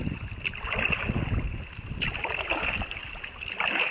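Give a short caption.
Paddling a small kayak on choppy open water.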